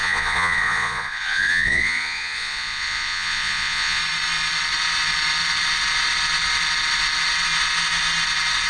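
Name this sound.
RC helicopter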